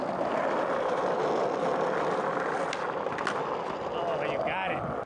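Skateboard wheels rolling steadily on asphalt, with a sharp clack of the board about three and a half seconds in. The rolling stops at about five seconds.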